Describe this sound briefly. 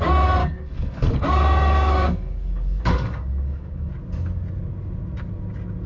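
Heavy perforated steel screen being worked into place inside a wood grinder.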